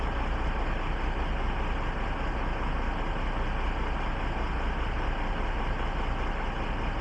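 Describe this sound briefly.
Kenworth T600 truck's diesel engine idling steadily while its raised dump box is lowered.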